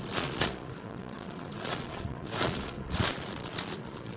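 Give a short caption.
Cloth rustling and swishing in irregular strokes as a dress is unfolded and handled.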